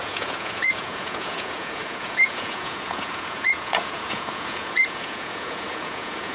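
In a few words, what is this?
honeyeater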